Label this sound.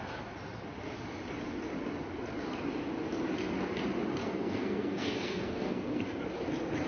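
vehicle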